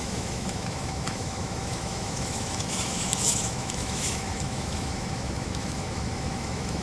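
Steady low outdoor rumble with a faint steady hum underneath, and a brief burst of crackly rustling about three to four seconds in.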